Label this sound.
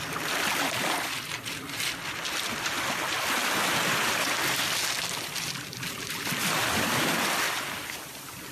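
waves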